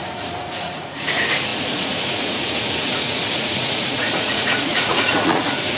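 Yakisoba noodles and pork belly slices sizzling on a hot iron griddle: a steady hiss that grows much louder about a second in. A few light clicks of the spatula sound near the end.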